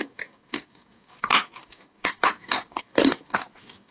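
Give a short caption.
Chunks of chalk bitten and chewed close to the microphone: sharp, crisp crunches coming in irregular clusters with short pauses between bites.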